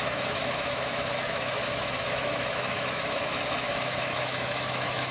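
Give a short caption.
Engine of a Turbo Sawmill swing-blade sawmill running at a steady pace, an unbroken drone with a constant low hum.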